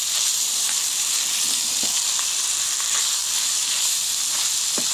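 Ground meat and diced onions sizzling in oil in a stainless steel pan as they are stirred with a wooden spoon, the raw meat browning. A few light knocks of the spoon against the pan come through the steady sizzle.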